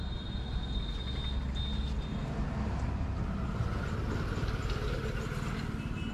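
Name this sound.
vehicle engine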